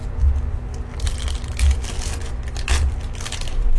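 Foil trading-card pack wrapper crinkling and tearing as it is pulled open by hand, in several short rustles. A louder dull bump comes near the end.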